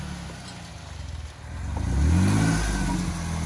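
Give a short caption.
Jeep Wrangler engine working at low revs while crawling over ruts, the revs rising and falling with the throttle.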